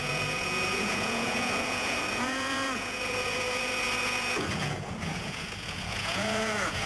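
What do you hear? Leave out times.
Brachiosaurus calls from the film soundtrack: three long, moaning honks that rise and fall in pitch.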